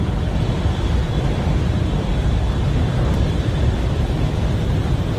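Jet fighter in flight: a steady, deep engine rumble with an even hiss over it.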